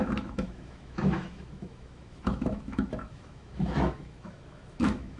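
Raw carrot sticks dropped by hand into a slow cooker's crock onto sliced potatoes. They make a string of about eight short, irregular knocks and clatters.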